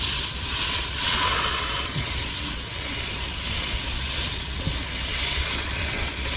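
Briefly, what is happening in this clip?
Beef eye round roast searing in hot oil in a stainless steel pot: a steady sizzle as one end of the roast browns.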